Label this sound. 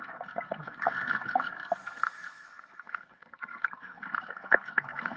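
scuba bubbles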